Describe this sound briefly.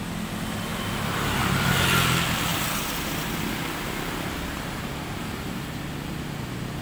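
Car engine idling with a steady low hum.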